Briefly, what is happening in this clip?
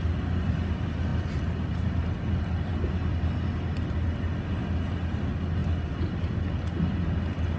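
Room tone of a large hall.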